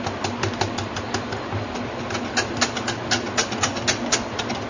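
Wire whisk beating thin gram-flour batter in a glass bowl, the wires clicking and scraping against the glass in a rapid, irregular rhythm.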